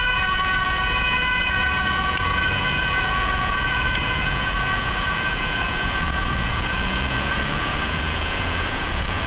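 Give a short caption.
Dutch police car's two-tone siren, switching back and forth between two pitches.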